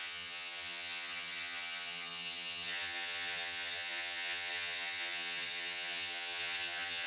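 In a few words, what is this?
circular saw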